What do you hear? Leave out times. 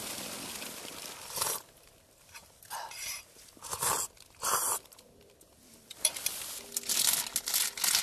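Rustling and crinkling of a nylon down jacket and plastic bags as someone shifts about in a small tent, with a spoon handled in an insulated food jar.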